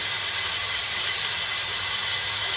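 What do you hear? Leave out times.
Petrol pressure burner of an NVA Kleinküche field kitchen hissing steadily while it is being lit.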